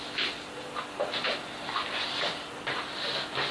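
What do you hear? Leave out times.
Irregular soft clicks and knocks of a plastic mixing bowl being handled and tilted on a table as hands pull risen brioche dough out of it.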